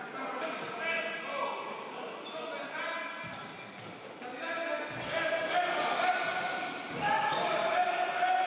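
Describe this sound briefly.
Futsal being played in a large echoing sports hall: players' shouts and calls, with a few thuds of the ball being kicked.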